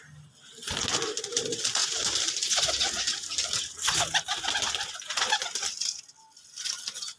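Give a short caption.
Domestic pigeons cooing.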